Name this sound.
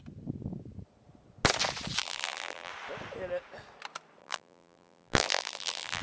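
rifle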